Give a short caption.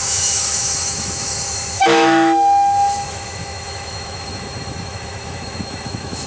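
A KiwiRail DFB class diesel-electric locomotive idling at a platform revs up and back down.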